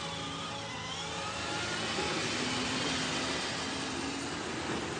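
Electric motors and gearbox of a modded ride-on Power Wheels toy car whining as it circles, the pitch slowly rising and falling.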